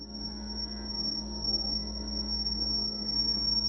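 High-voltage arc from a stainless steel inductor's lead onto a water bath, with the transformer circuit energised: a steady high-pitched whine over a low electrical buzz, cutting in suddenly right at the start.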